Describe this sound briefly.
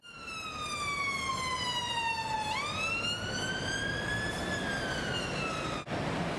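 Ambulance car siren wailing in slow glides: one long falling sweep, a rise to a peak.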